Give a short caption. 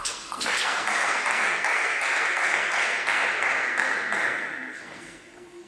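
Table tennis rallies: the celluloid ball clicks sharply off bats and table in quick, irregular exchanges.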